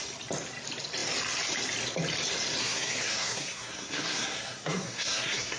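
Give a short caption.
Chicken curry masala frying in oil in a nonstick pan while a wooden spatula stirs it: a faint sizzle, with the spatula scraping the pan and knocking against it several times. The tomato liquid has cooked off, so the masala is frying in its separated oil.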